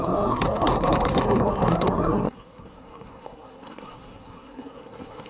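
Mountain bike riding with loud wind rumble on the camera's microphone and rattling clicks. It cuts off suddenly about two and a half seconds in, leaving a much quieter rolling sound of tyres on a gravel track.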